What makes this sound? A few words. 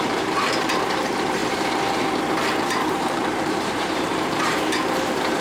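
tractor seeder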